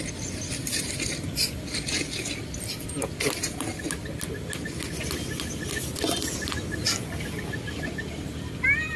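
A run of about a dozen sharp taps, roughly three a second, in the middle; then, near the end, a short high squeal from a baby monkey, rising at the start.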